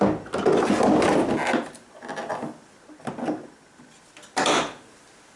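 A plastic condenser unit of a Beko condensing tumble dryer is slid back into its housing, with scraping and knocking for about two seconds and some lighter handling noises. A single sharp click comes at about three-quarters of the way through.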